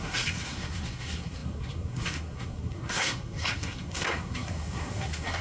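Steady low hum with a few faint short clicks and two sharper brief knocks, about three and about four seconds in, the second the loudest.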